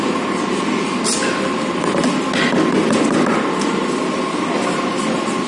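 A thermal paper roll being handled and rewound by hand. About one and a half seconds in comes a quick run of sharp clicks and crackles lasting about a second and a half, over a steady faint hum.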